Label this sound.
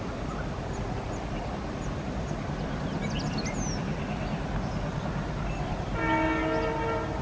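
train horn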